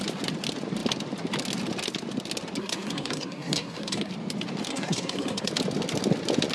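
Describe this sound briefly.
Heavy rain crackling on a car and flood water splashing around it as it drives through a flooded street, heard from inside the car with a low rumble beneath.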